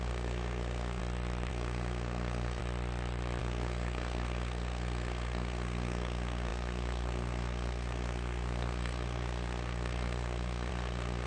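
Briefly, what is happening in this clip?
Steady low hum with many overtones, unchanging throughout.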